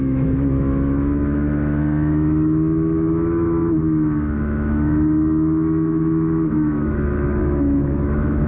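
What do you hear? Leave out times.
Kawasaki Ninja 400's parallel-twin engine at racing revs, heard from onboard the bike.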